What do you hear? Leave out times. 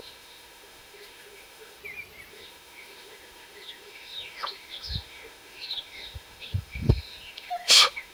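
Small birds chirping steadily.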